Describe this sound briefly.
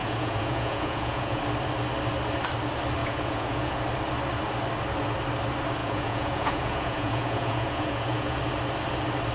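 Steady rushing hiss of a glassblower's bench torch flame burning, with a low hum underneath. A few brief clicks stand out.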